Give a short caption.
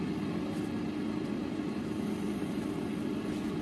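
Ninja air fryer running: a steady fan hum with a low steady tone.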